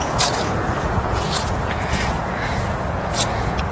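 Footsteps on grass with a low steady rumble on the phone's microphone and a scattering of faint light clicks.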